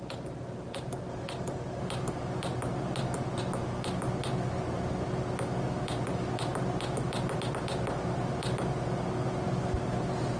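Tactile push button with a round cap on a breadboard, pressed repeatedly by finger: about thirty faint, sharp clicks at an uneven pace, some in quick runs, stopping shortly before the end. Each press steps a seven-segment hex counter. A faint steady hum runs underneath.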